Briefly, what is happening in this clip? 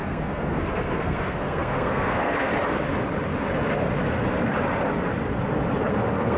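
Military aircraft passing overhead in an air-parade formation: a steady engine rumble that grows gradually louder.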